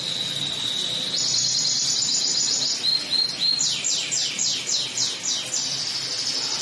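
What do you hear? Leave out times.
White-rumped shama singing after its bath.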